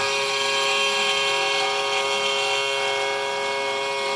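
Pocket NC V2 desktop five-axis mill cutting a swarf toolpath: a steady, kinda loud spindle whine with the end mill cutting along the side of the workpiece.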